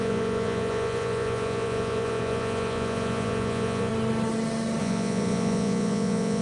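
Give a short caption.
Hydraulic wood-chip bagging baler running, its electric motor and hydraulic pump giving a steady, loud hum.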